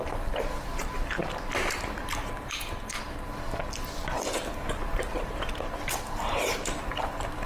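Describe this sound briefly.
Close-miked eating sounds: a person chewing and slurping saucy noodles, with wet bites and mouth clicks.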